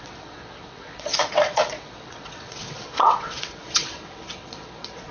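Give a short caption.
Handling of a plastic juice jug: scattered light taps and clinks.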